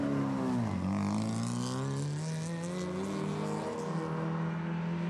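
A racing car's engine running hard on the circuit. Its note drops sharply about a second in, then climbs steadily for a few seconds before levelling off.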